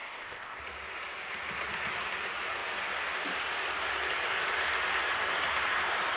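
Model electric locomotive hauling a rake of coaches along model railway track: a steady rushing rumble of wheels and motor that dips slightly and then swells as the train passes. One sharp click about three seconds in.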